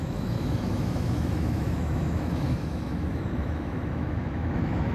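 Diesel engine of heavy site machinery running with a steady low rumble.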